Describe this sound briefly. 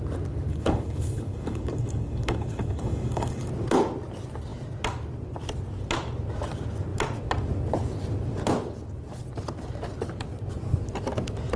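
Plastic clips of a Dodge Dart's lower grille snapping and clicking as the grille is pried out of the bumper cover: about a dozen scattered sharp clicks, spaced irregularly, over a steady low hum.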